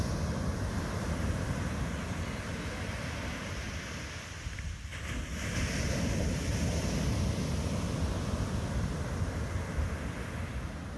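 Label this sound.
surf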